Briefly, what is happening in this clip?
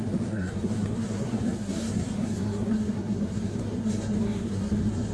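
Scania DC9-16-230 five-cylinder diesel engine of a Scania K230UB bus running at a steady speed, heard from inside the bus as a constant low drone.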